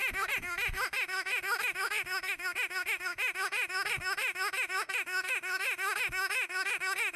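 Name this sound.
squeaky toy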